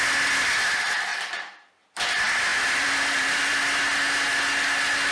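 Electric mixer-grinder blending milk with dates and nuts, running loud and steady. It is switched off about a second in and winds down to silence, starts again about two seconds in, spinning up to speed, and winds down again at the end.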